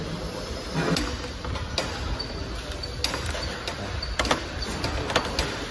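Scattered sharp metallic clicks and clinks of a wrench and loose bolts and nuts on a steel machine top as the bolts are loosened, over a steady low hum of background noise.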